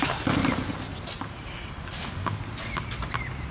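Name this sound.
tennis racket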